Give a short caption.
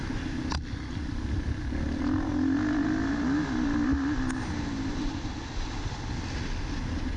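Onboard sound of a motocross bike racing on a dirt track: its engine running hard, pitch rising and falling as the throttle is opened and shut.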